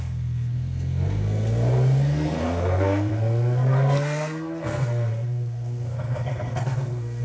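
SEAT Leon Cupra's turbocharged four-cylinder engine heard from inside the cabin, accelerating through the gears. The engine note climbs and drops back at an upshift about one and a half seconds in and again about four and a half seconds in, then holds steady.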